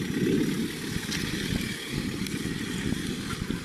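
Gusty wind buffeting the camera's microphone: a steady, fluttering low rumble.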